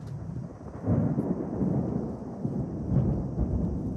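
Thunder rumbling: a low rumble builds, then about a second in swells sharply into a loud, long peal that keeps rumbling on.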